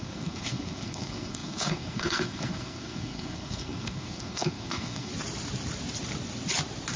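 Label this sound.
slime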